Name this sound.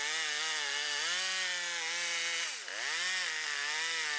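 chainsaw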